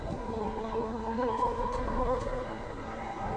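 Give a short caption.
Kyoto Subway Series 50 train's Mitsubishi Electric GTO-VVVF traction inverter whining, heard from inside the car as the train accelerates.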